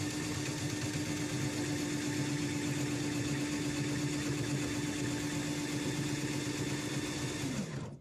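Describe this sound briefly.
Cordless drill motor, wired straight to a battery, running steadily with a held hum as it drives a greased threaded rod that tilts the incubator's egg trays.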